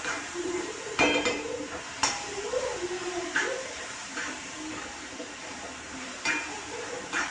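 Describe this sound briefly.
Bananas and raisins frying in ghee in a metal kadai: a steady sizzle.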